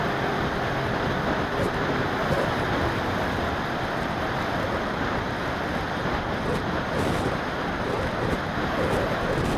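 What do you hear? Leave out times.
Airflow rushing over the microphone of a small FPV aircraft's onboard camera in flight, with a faint motor and propeller whine underneath that drops in pitch a couple of times.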